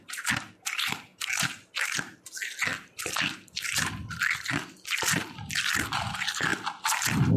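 Freezer frost being chewed close to the microphone: a steady run of crisp crunches, about two a second.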